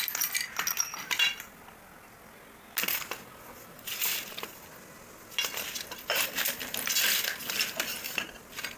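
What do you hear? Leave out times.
Broken terracotta clay pot shards being sifted by hand in a steel bowl: fired clay clinks and scrapes against clay and metal. The clinks come in irregular clusters with brief lulls.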